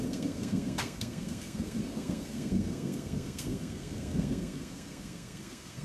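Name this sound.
thunder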